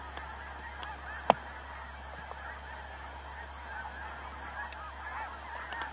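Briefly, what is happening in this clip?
A huge flock of geese honking and calling all at once, a dense, continuous chorus of overlapping calls heard at a distance. Three brief sharp clicks stand out.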